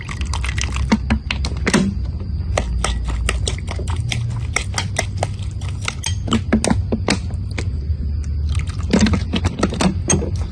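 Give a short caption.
Metal spoon stirring and scraping a wet, grainy mixture in a ceramic bowl, with many sharp, irregular clinks of the spoon against the bowl.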